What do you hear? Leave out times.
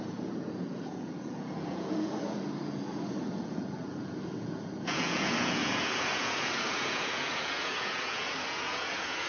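A gas heating torch's flame hissing steadily as it heats a motor shaft.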